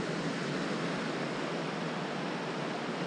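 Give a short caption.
Small mountain waterfall cascading down rocks.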